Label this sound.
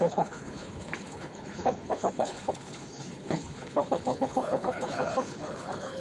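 chicken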